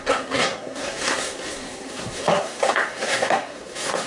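Household items being handled: a run of about six light knocks and clatters, the sharpest about two and a half seconds in.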